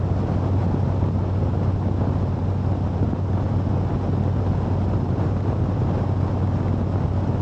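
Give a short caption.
Wind rushing over a motorcycle-mounted action camera's microphone while riding, over a steady low hum of engine and road noise.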